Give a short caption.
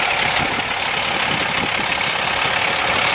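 Caterpillar C13 12.5-litre inline-six turbo diesel of a Freightliner Columbia semi tractor, running at low engine speed as the truck moves slowly.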